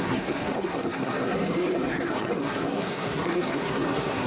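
Miniature railway train running along the track, heard from an open carriage: a loud, steady rattle and clatter of the wheels and carriages, with short faint whines coming and going.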